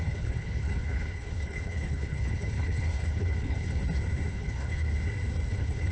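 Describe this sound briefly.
Passenger train running, heard from inside the carriage: a steady low rumble with a thin, steady high tone above it.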